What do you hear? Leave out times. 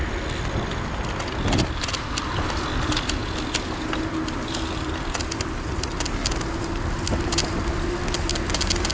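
Wind rushing over the microphone and tyre rumble from a loaded touring bicycle riding a paved bike path, with frequent light clicks and rattles from the bike.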